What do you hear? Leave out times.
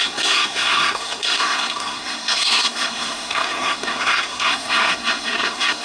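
Black ink pen drawing on paper.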